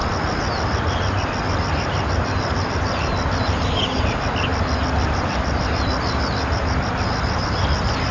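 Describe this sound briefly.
Outdoor ambience of insects buzzing in a steady high pulsing trill, with scattered short bird chirps over a steady low rumble.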